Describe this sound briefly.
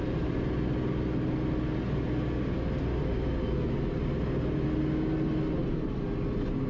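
Mahindra 2665 tractor's diesel engine running steadily under load while driving a snowblower, heard from inside the cab, with a steady tone over the engine note.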